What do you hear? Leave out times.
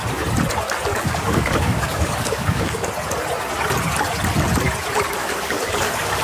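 Shallow stream running and trickling over rocks, with small splashes and light ticks as hands rinse and trim green onions in the water.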